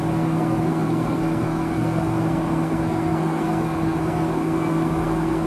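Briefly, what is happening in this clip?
Steady whirring hum with a low pitched tone from the cooling fan of a running Tektronix 2467B oscilloscope.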